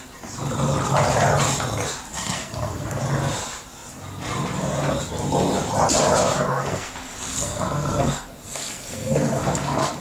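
Two bulldogs growling in play while tugging at a toy, in several bouts of a second or two each. There is a sharp click about two-thirds of the way through.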